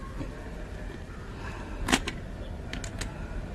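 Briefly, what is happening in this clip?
Small hand screwdriver turning a screw out of the plastic back casing of a cordless phone handset: faint, irregular small clicks of the screwdriver against the screw and plastic.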